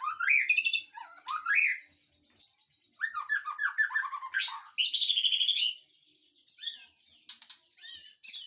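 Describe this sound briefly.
White-rumped shama singing: a long string of varied phrases, clear whistled notes and quick runs alternating with harsh, scratchy bursts, with short pauses between phrases.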